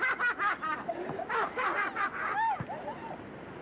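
A person laughing in short, quick bursts, in two runs, dying away about three seconds in.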